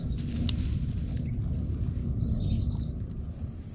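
Low, rough rumbling noise on an outdoor microphone, with a faint steady high-pitched whine above it that stops about three seconds in.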